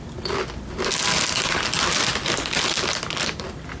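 Doritos tortilla chips being bitten and chewed: a run of loud, crisp crunching that lasts about two and a half seconds, starting about a second in.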